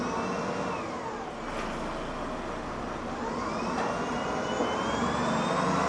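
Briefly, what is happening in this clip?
Public-transport vehicle running, heard from aboard.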